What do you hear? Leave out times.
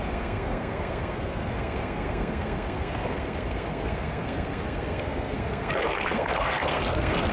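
Steady rush of shallow river water.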